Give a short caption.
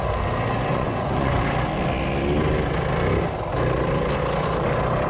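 Enduro motorcycle engine running as the bike is ridden along a dirt track, heard from the rider's own bike, its note rising and falling with the throttle now and then.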